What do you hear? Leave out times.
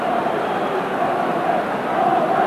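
Large stadium crowd.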